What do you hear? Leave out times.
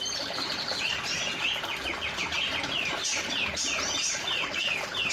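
Many small birds chirping and twittering, a dense run of quick overlapping chirps.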